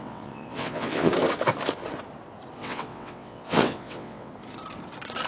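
Supplement packaging being handled on a cardboard box: a foil pouch crinkling in bursts, with one sharp knock a little past halfway as something is set down, and more rustling near the end.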